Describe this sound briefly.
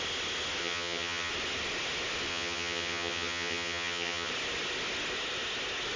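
Racing go-kart's engine running at speed, picked up by an onboard camera whose microphone is overloaded. It comes through as a constant, loud, distorted noise with no audible changes in revs.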